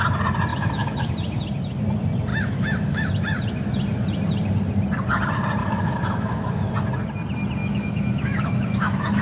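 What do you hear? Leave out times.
Wild turkey gobbler gobbling from its roost tree.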